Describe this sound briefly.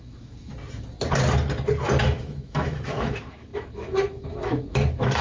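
Sheet-metal mounting plate inside a computed-radiography scanner being lifted off its frame: a series of metallic knocks, rattles and scrapes.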